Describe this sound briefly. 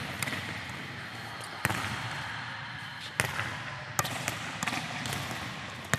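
Volleyballs being struck by hand in passing and setting drills.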